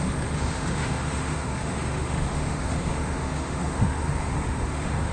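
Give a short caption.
A vessel's engine running steadily, a low even hum that holds one pitch throughout.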